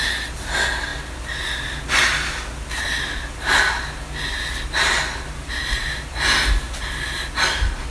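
A woman breathing hard and evenly from the effort of holding a side plank, one short breath in or out about every second.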